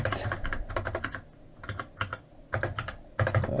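Typing on a computer keyboard: quick runs of keystrokes with a brief lull about halfway through.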